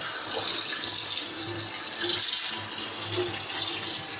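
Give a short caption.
Kitchen tap running a steady stream of water into the sink.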